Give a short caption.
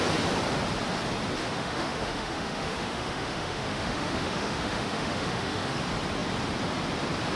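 Small ocean waves lapping up the sand and between rocks at the water's edge.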